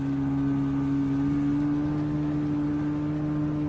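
Jet ski engine running at a steady cruising speed while towing a boat, its pitch rising slightly about two seconds in.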